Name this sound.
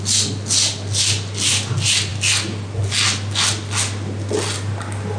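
safety razor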